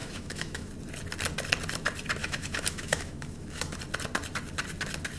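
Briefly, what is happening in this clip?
Tarot deck shuffled by hand: a continuous run of quick, irregular card flicks and clicks.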